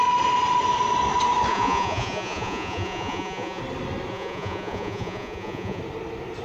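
R143 subway train pulling out: the traction motors give a steady high whine with several overtones over the rumble of wheels on rail. About two seconds in, the whine drops away and the level falls as the last car goes by, leaving a fainter rumble with a low tone slowly sinking as the train moves off.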